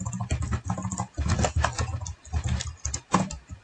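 Computer keyboard typing: a quick run of faint key clicks with brief gaps between them.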